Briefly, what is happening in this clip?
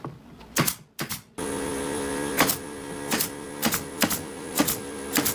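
Pneumatic brad nailer firing into pallet-wood boards.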